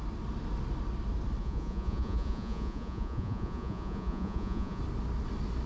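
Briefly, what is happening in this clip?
A car driving steadily along a paved road: a continuous low rumble of tyres and engine.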